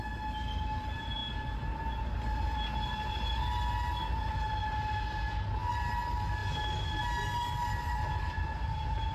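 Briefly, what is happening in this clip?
Freight cars rolling past close by, with a heavy steady rumble and a thin, steady high squeal from the wheels.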